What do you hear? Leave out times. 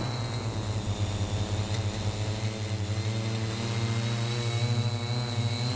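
3DR Y6 hexacopter's six motors and 15-inch propellers running steadily in flight.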